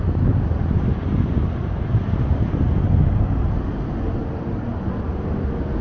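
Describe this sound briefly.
City street traffic rumbling steadily.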